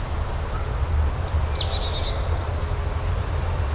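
Small woodland birds calling faintly: a short rapid high trill at the start, then a couple of quick downward-sweeping chirps about one and a half seconds in, over a steady low rumble.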